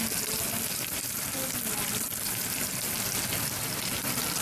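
Pieces of quail frying in oil in a skillet: a steady sizzle with many small scattered pops and crackles as the meat browns and crisps.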